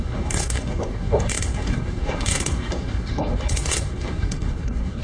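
Ratchet of a torque wrench clicking in short bursts about once a second as a Ford 9N tractor's head bolts are tightened in sequence, with one sharper click near the end.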